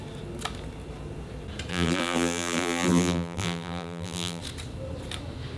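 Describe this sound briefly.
Wooden hand plane cutting along a board in three long strokes.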